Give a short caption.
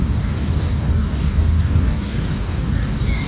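Small songbirds chirping in short high phrases now and then, over a steady low rumble.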